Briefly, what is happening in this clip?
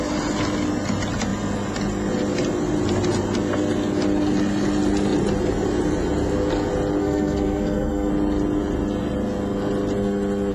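OO gauge model train running along the track: a steady drone from the running locomotive.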